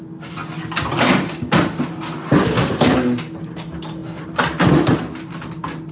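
Knocks and clatters of a gutted microwave oven's metal casing being handled and set down on a kitchen countertop, about five separate knocks, over a steady low hum.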